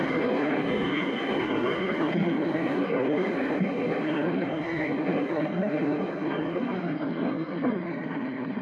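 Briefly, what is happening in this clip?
Bombardier R142 subway car running steadily through a tunnel, heard from inside the car: a loud, constant rumble of wheels on rail, with thin high wheel squeal coming and going above it.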